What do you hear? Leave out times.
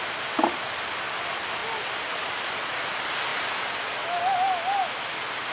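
Surf washing onto a beach: a steady rush of breaking waves.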